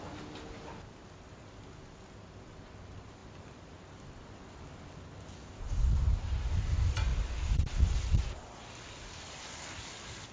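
Beef patties sizzling on a grill inside wire grill baskets, a steady hiss of fat cooking on the heat. About halfway through, a low rumble comes up for a few seconds with a couple of clicks, and then the hiss turns brighter.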